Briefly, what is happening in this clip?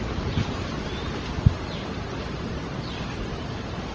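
Woodland ambience: short, high bird chirps now and then over a steady background hiss.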